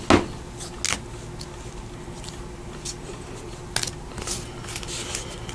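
A few sharp plastic taps as a trading card in a rigid plastic top loader is handled and set down on the table mat, the loudest just after the start and another about a second in, then only faint handling noise.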